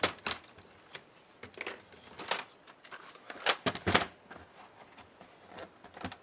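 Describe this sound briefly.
Plastic clips of an Alienware M17x R3 laptop's palmrest clicking and snapping as the shell is pried and lifted off the base: many sharp clicks at an irregular pace.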